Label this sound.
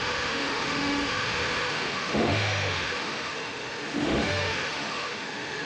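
car engine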